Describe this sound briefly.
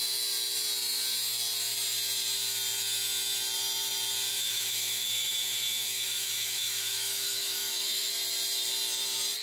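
Angle grinder with a 36-grit flap disc grinding steel off the heavy end of a lawn mower blade to balance it. The motor spins up, runs steadily with a whine and a hissing grind.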